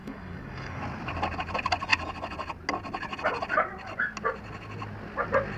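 Hand file rasping back and forth across a small metal part clamped in a vise, in short uneven strokes with faint squeaks.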